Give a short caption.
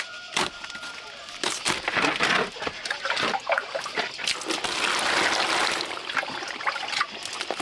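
Water splashing and sloshing in a plastic basin in uneven surges as a batch of leaf-wrapped cakes is rinsed.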